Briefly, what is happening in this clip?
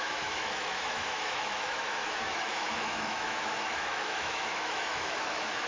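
Handheld corded hair dryer running steadily, blowing on a person's hair as it is styled.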